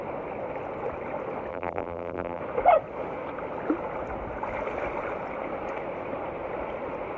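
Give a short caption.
A rocky river running steadily, its water rushing over boulders. A few brief knocks stand out.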